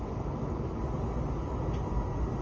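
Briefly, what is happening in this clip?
Cabin noise of an Airbus A321neo climbing after takeoff: a steady roar of its CFM LEAP-1A engines and the rushing airflow, heavy in the low end.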